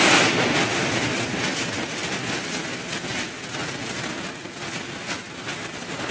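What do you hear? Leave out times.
Steady rush of falling water from a small waterfall and heavy rain.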